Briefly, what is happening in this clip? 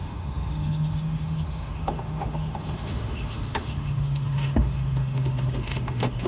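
Steady insect trilling, like crickets at night.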